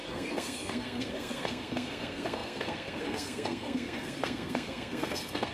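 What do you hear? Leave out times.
Class 390 Pendolino electric trains passing close at speed: a steady, loud rush of wheel and air noise with rapid rail clatter.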